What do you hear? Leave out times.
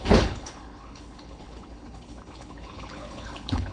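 A wooden spatula stirring thick curry in a large metal pot, with two knocks against the pot.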